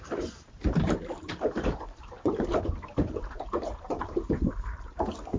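Water slapping and knocking irregularly against the hull of a small fishing boat at sea.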